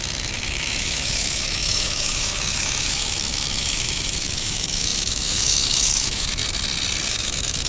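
T-gauge (3 mm) model Garratt locomotive running along its track: a thin, high, hissing whir from the miniature motor and wheels on the rails, growing louder about five and a half seconds in.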